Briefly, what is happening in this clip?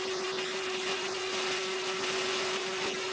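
Honda CBR1000RR's inline-four engine held at high revs under hard acceleration, its pitch creeping slowly upward with a few brief dips, over heavy wind rush.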